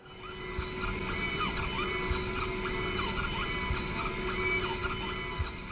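DGSHAPE DWX-42W wet dental mill grinding a block under water-jet coolant: spraying water with a spindle whine whose pitch repeatedly sweeps up and down. It gets much louder about half a second in, as the cutting gets going.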